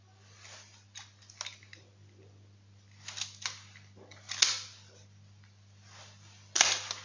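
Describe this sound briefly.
Unpacking a Bosch PTK 3.6 LI cordless stapler from its cardboard box: rustling and handling of the box and parts, with scattered sharp clicks and knocks.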